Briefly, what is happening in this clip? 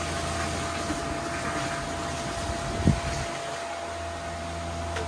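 Red wine poured from a plastic bucket into a stainless steel tank.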